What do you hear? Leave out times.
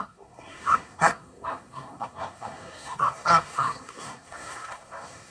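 Domestic geese honking: a string of short, repeated honks in irregular bursts, some louder and some fainter.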